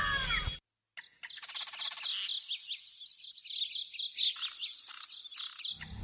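Several small birds chirping and twittering, with short high calls overlapping one another and a fast, even trill early in the chirping. A brief silent gap comes before the chirping, and a low rumble comes in near the end.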